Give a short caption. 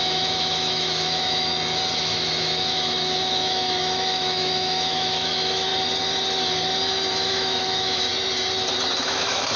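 Tractor engine running steadily, driving a rotary hay tedder through the PTO: an even drone with a constant whine.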